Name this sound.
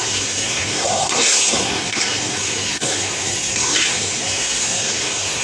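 frying food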